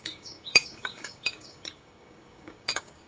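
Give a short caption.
Metal spoon and chopsticks clinking and knocking against ceramic bowls and a glass cup while eating.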